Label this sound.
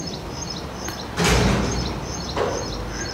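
bird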